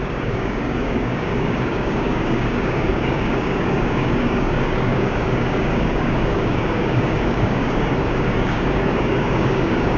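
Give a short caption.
LRT car door-warning chime.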